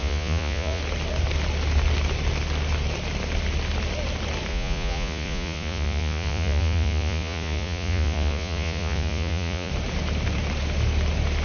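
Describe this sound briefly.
Steady rain falling, an even hiss with a low steady rumble underneath.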